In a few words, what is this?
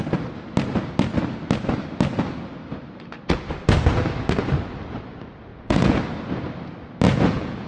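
fireworks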